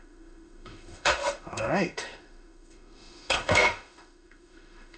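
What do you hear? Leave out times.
Metal kitchen utensils clanking and scraping, in two loud bursts.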